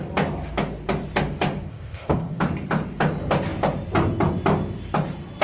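Rubber mallet tapping a ceramic wall tile in quick, repeated knocks, about three to four a second, bedding the tile into a layer of tile adhesive.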